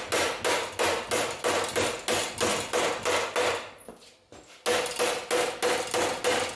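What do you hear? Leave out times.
A hand hammer beating the edge of an 18-gauge steel sheet clamped over an I-beam, folding the lip up to a right angle.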